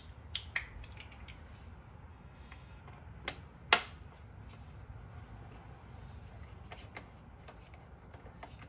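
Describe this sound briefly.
Scattered clicks, taps and knocks of hands handling a motorcycle's plastic fairing panel and its fasteners.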